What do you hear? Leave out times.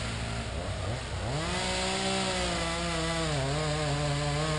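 Power-equipment engine running on a tree-removal job.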